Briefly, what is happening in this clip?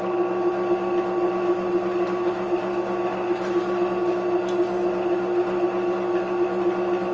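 WEN 4214 12-inch variable-speed drill press running with no load: a steady motor hum with a clear constant tone.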